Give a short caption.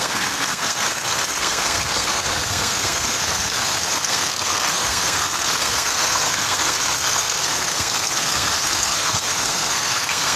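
Heavy rain falling steadily, an even hiss of drops splashing on a wet paved drive and garden plants.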